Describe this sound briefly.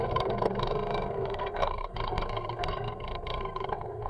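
Steady rumble and rush of a bicycle rolling along an asphalt street, picked up muffled through an action camera's waterproof housing, with many small rattles and clicks from the bumps of the ride.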